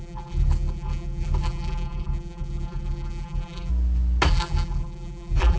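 Spatula scraping and knocking against a small stainless steel bowl while creaming butter and sugar, with sharper metallic clinks about four seconds in and again near the end. A steady low hum runs underneath.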